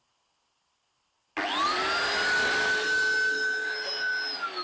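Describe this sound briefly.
Angle grinder driving a snail-shell centrifugal blower adapter, blowing sawdust.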